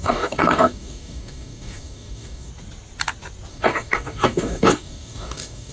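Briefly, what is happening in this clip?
Glossy slime being squished and mixed by hand, giving short bursts of sticky pops and crackles.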